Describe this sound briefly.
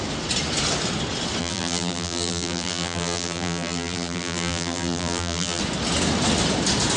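Freight train of orange Wascosa hopper wagons rolling past at steady speed: a continuous rumble of steel wheels on the rails, broken by frequent sharp clicks and clatter of wheels over rail joints.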